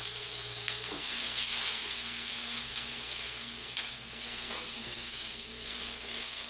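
Chopped onion and green bell pepper sizzling in lard on a hot flat griddle, a steady frying hiss, with a spatula stirring and scraping the pieces across the plate.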